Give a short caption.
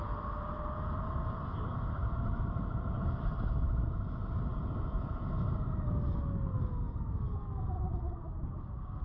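Sur Ron Light Bee X electric dirt bike's 60V motor whining steadily while riding.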